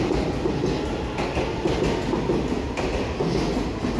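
EMU3000 electric multiple unit moving along the platform as it pulls out: a low rumble with wheels clacking rapidly over the rail joints. It eases a little near the end as the last car passes.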